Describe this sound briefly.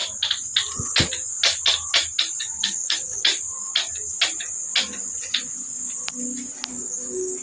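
Crickets chirring steadily in a continuous high band.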